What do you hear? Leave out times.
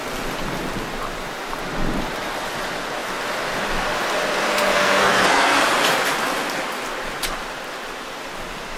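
Road traffic going by: vehicles pass on a street.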